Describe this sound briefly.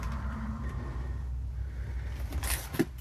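Footsteps and handheld-camera handling noise from someone walking slowly into a cluttered room, over a low rumble.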